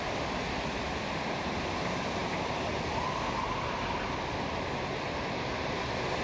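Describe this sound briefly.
Steady drone of dense expressway traffic: many car engines and tyres running together.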